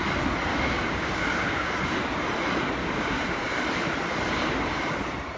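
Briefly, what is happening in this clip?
Japanese railway level-crossing bell ringing in a steady repeating ding while trains run over the crossing.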